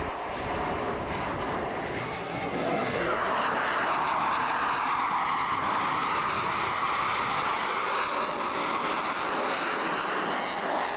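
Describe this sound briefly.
Jet noise of JASDF F-15 Eagle twin-engine fighters flying past in close formation.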